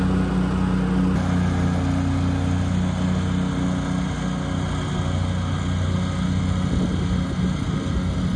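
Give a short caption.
A tractor engine running steadily under a mowing load.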